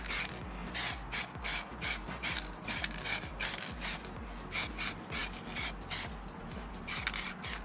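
Holts aerosol spray paint can hissing in quick short bursts, about two a second, as the nozzle is pressed on and off.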